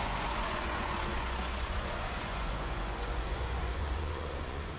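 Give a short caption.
Road traffic on a city street: cars and vans driving past with a steady low rumble.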